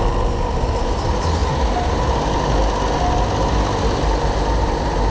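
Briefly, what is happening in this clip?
Mondial Turbine thrill ride in full motion, heard from the rider's seat: a steady machine hum from the ride's drive under rushing air, swelling and dipping a few times as the arm swings around.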